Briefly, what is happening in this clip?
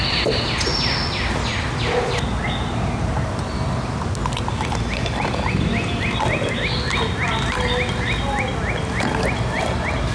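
Outdoor background with birds singing: several chirps early on.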